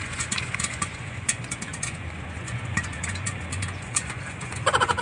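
Popcorn kernels popping in a covered aluminium pot over a wood fire: scattered sharp pops over a steady low rumble. A short high-pitched, voice-like sound comes near the end.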